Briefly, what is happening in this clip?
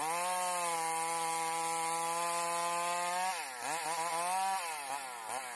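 Two-stroke chainsaw at high revs cutting logs, its pitch sagging as the chain bites and climbing again as it frees, over several cuts with brief drops in revs between them.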